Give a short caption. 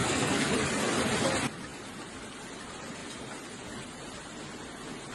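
Hail pelting down during a hailstorm, a dense steady hiss of many small impacts.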